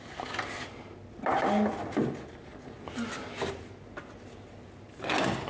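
Plastic spice jars being handled on a door-mounted spice rack: a few short knocks and rattles, the loudest about a second in and another near the end.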